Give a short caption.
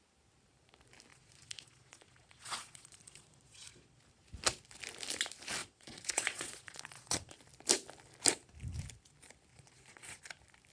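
Hands kneading and stretching a large mass of mint-green slime with small beads mixed in, giving irregular sharp sticky pops and crackles as it is pressed and pulled apart. The pops come in bunches with quieter squishing between them.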